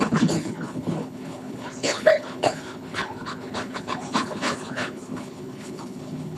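Blue heeler panting, with a loud knock right at the start and scattered short knocks and scuffs after it.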